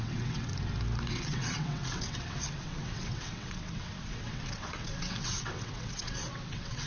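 Scissors snipping in short, faint, irregular strokes, cutting a black backing sheet close around glitter craft-foam letters.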